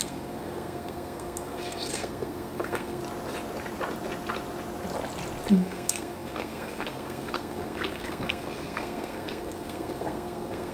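Close-up chewing of a mouthful of beef stroganoff and egg noodles: soft, wet mouth clicks and smacks at irregular intervals. Chopsticks stir the noodles in the bowl, over a faint steady hum.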